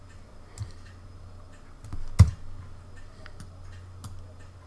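A few scattered clicks of a computer mouse. The loudest comes about two and a half seconds in and carries a dull knock. A low steady hum runs underneath.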